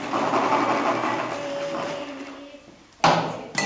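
Breath blown into an empty plastic water bottle: a rushing hiss with a faint low note that fades out. A little after three seconds a drinking glass is struck and rings, and a second, lighter strike follows near the end.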